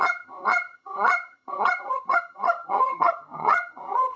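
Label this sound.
goose call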